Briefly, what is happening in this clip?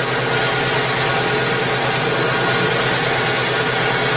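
Metal lathe running at a steady speed while a twist drill held in the tailstock bores into the spinning workpiece: an even, unchanging mechanical hum.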